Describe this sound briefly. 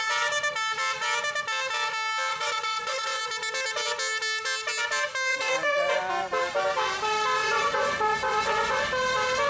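Bus 'telolet' multi-tone air horns playing a quick tune of stepped notes.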